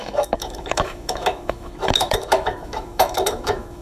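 Metal wrench turning a brass thermal relief valve out of a pressure washer pump, giving a run of irregular metallic clicks and clinks, several a second.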